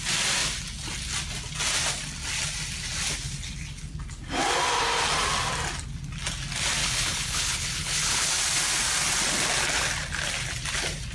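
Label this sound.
plastic bag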